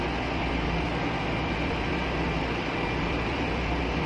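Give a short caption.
Steady loud ship engine-room machinery noise, a constant drone with a low hum underneath, heard from inside the main engine's scavenge space.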